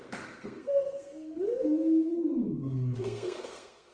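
A drawn-out wordless vocal 'ooh', rising in pitch and then sliding down low, with a couple of light knocks from a cardboard shoebox being handled.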